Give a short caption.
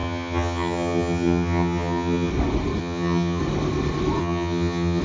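Nankai Railway commuter train pulling into the platform and slowing to a stop, its wheels rumbling and clacking over the track.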